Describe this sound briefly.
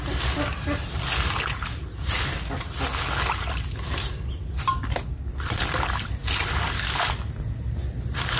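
Hands swishing and rinsing a bowlful of fresh herbs in water in a steel bowl.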